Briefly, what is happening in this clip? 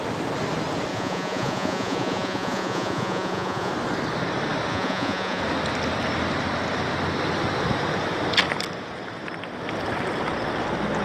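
Steady rushing of a fast, shallow river over a boulder-strewn bed.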